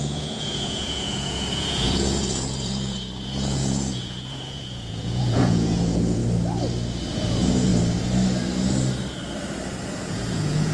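Diesel engines of heavily loaded trucks labouring up a steep climb, the engine note rising and falling as a loaded Isuzu truck passes close by and another truck follows. A short knock about five and a half seconds in, as the first truck goes past.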